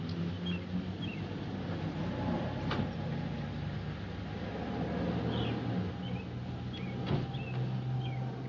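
A large saloon car's engine running low and steady as the car pulls up and idles, with small birds chirping. Two sharp clicks stand out, the louder one about three-quarters of the way through.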